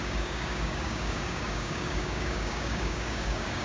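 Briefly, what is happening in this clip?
Steady rushing of water flowing down the lanes of a multi-lane water slide, over a low rumble.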